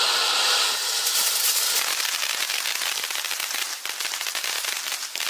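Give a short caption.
A Winda 'Dino-Might' consumer firework fountain burning.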